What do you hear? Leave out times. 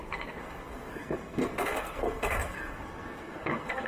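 Alpine coaster car running along its steel rails with a low rumble, clattering and knocking at irregular moments as it rides the track.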